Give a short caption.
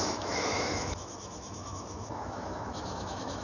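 Black marker pen scribbling back and forth on squared notebook paper to fill in grid cells: faint, quick scratching strokes in three spells.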